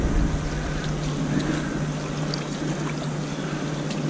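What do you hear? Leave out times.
Garden pond water trickling and lapping, with scattered small splashes and ticks over a low steady hum.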